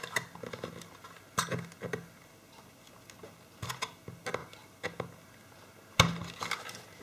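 Scattered clicks, scrapes and knocks of a small tool and fingers prying at a stuck, corroded circuit board inside a plastic enclosure, with one louder knock about two-thirds of the way through.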